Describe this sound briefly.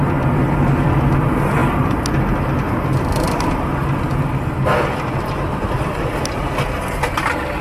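Steady road and engine noise inside a car's cabin as it slows down, picked up by a dash camera.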